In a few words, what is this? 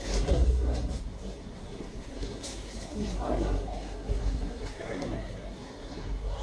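breakfall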